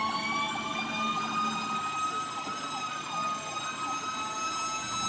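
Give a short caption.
A fire engine siren wails.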